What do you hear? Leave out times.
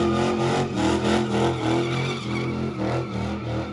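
A car engine held at high revs with tires squealing, as in a burnout or donuts. Late on the revs drop briefly and climb again.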